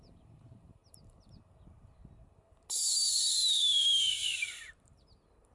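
Red-tailed hawk giving one harsh, raspy scream that slides downward in pitch. It starts about two and a half seconds in and lasts about two seconds.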